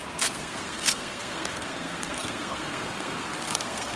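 Footsteps on loose river cobbles, with a few sharp clacks of stone on stone, over the steady hiss of a flowing stream.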